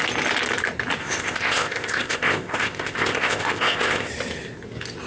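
Rapid light clicks and rustles of a package being handled as the wheel stabilizer's small parts are taken out, dying away about three and a half seconds in.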